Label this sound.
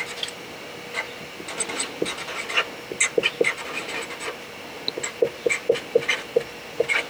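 marker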